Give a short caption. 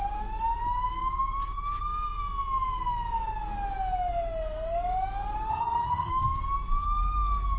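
Fire engine's siren on a slow wail, heard from inside the cab.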